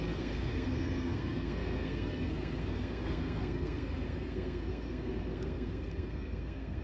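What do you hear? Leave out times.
Passenger train of Corail coaches rolling away on the rails, its running noise fading steadily as it leaves.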